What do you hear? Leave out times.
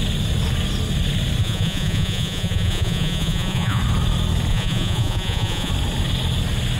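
Steady high-pitched drone of rainforest insects.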